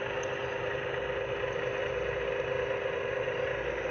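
Steady mechanical hum with a constant mid-pitched tone, even throughout.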